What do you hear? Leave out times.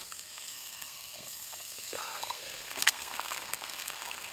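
Eggs frying in hot fat in a cast iron skillet over a campfire: a steady sizzle with scattered sharp pops.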